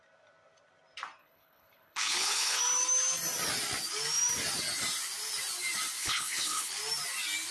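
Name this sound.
hammer, angle grinder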